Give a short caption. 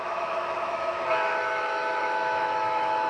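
Multi-chime diesel horn sound from an MTH O scale GE ES44AC model locomotive's onboard sound system, blown in three long blasts as it approaches a grade crossing.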